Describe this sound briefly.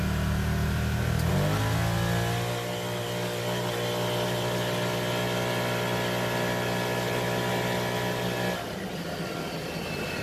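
Can-Am Maverick Trail 1000's Rotax V-twin engine and belt drive heard from inside the enclosed cab while driving.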